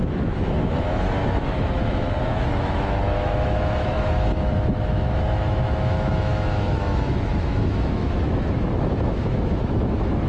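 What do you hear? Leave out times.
Yamaha MT-09 three-cylinder engine under way, buried in heavy wind rush on the helmet or bike microphone.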